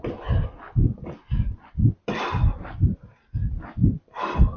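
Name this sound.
breathing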